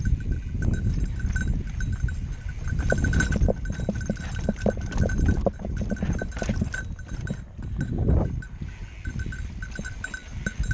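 Mountain bike descending a rocky dirt singletrack: wind rumble on the helmet camera and the rattle of tyres and bike over rocks and ruts, with a high, rapidly pulsing ring running through it.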